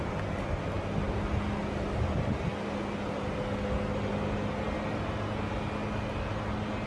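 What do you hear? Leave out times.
A steady low mechanical hum over a constant rumble.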